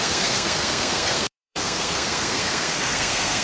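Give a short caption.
Tall fountain jets and a stone cascade pouring water.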